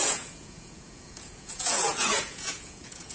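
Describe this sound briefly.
Clear plastic stretch-wrap film being pulled off its roll and wound by hand around a bundle of WPC door frames, crackling and hissing in repeated pulls.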